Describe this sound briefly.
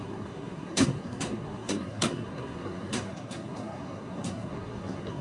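Wood fire crackling in a clay oven: irregular sharp pops.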